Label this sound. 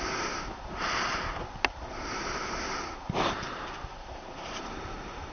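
breathing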